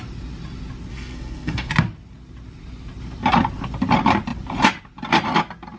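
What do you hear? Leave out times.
Metal cooking utensils clattering, knocking and scraping against a pan and dishes on the stove, in irregular bursts over a steady low hum.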